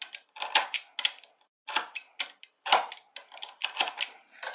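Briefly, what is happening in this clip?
Craft knife cutting through a wooden popsicle stick on a wooden cutting board.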